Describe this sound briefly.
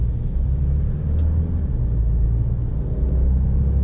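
Ford S-MAX AWD heard from inside the cabin: the engine runs low and steady.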